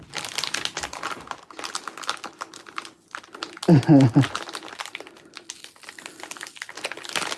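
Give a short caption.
Clear plastic bags crinkling and rustling as hands fill and fold them, an irregular crackle that keeps on with short pauses.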